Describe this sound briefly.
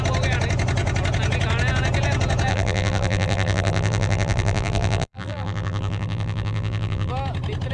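A motorboat engine runs steadily as a low drone.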